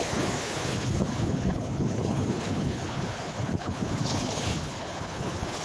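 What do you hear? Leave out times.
Small waves breaking and washing up a shelly sand beach, the rush of surf swelling and easing several times.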